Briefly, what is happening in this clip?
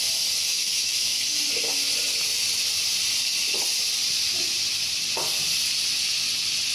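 Butter sizzling in a hot non-stick kadhai as pieces are dropped in to melt.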